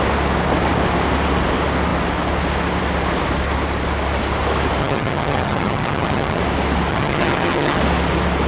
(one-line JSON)
{"title": "龍門村, Huxi Township - sound of the Waves", "date": "2014-10-21 11:19:00", "description": "At the beach, sound of the Waves\nZoom H2n MS+XY", "latitude": "23.55", "longitude": "119.68", "altitude": "6", "timezone": "Asia/Taipei"}